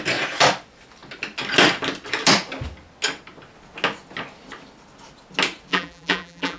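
Handling noises on a workbench: a string of irregular clicks and knocks, the sharpest about a half, one and a half and two and a half seconds in, then softer ones, as the aluminium saw track and fence parts are moved and set.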